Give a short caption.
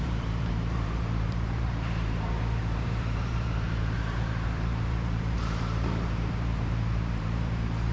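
Steady low mechanical hum with several fixed pitches, unchanging throughout, with a few faint sharp clicks now and then.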